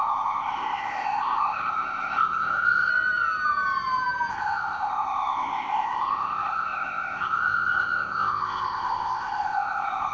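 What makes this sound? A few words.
police siren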